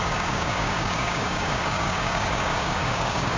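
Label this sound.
engine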